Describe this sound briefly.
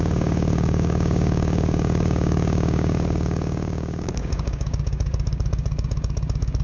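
Harley-Davidson Shovelhead FLH's V-twin engine running steadily.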